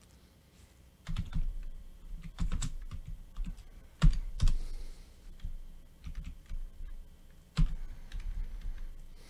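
Typing on a computer keyboard: irregular clicks and knocks starting about a second in, with a few louder thumps, the strongest near the middle and again near the end.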